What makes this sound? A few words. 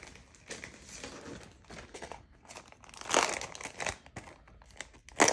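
packaging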